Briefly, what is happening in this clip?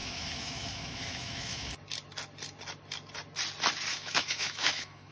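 Pork steak on a hot cast-iron sizzling plate sizzling loudly and steadily as gravy is poured over it.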